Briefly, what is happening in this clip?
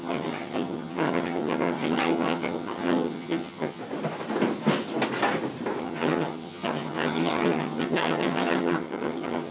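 Continuous irregular metallic clattering and knocking from a pig transport trailer, its metal floor, bars and panels rattling as the pigs inside shift about.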